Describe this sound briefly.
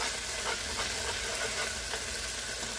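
Chicken fat and juices sizzling steadily in a hot pot after searing, with a few sharp clicks now and then.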